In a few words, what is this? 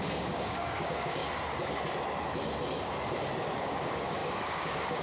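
train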